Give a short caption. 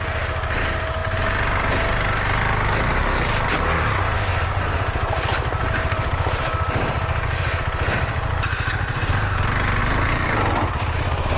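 KTM 390 Adventure's single-cylinder engine running and revving as the motorcycle rides an off-road trail.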